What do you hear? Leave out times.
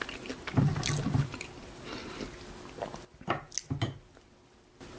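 Close-miked biting and chewing of crispy fried chicken: crunchy bites of the coating and wet chewing, full of irregular crackles and clicks.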